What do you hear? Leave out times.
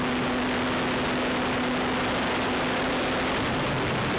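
Radio-controlled model aircraft in flight, heard from its onboard camera: the motor and propeller run steadily under a loud, constant rush of wind over the microphone.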